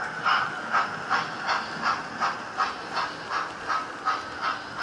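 Model steam locomotive chuffing at a steady beat of about three chuffs a second.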